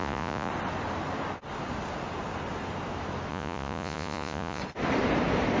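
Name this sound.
traffic noise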